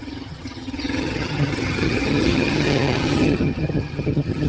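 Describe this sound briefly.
Street traffic.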